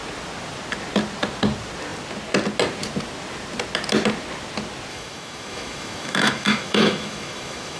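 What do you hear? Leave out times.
Hand-tool work on a wooden chair joint: a steel chisel blade tapping and scraping in the gap, with tools picked up and set down. Scattered sharp clicks and short scrapes.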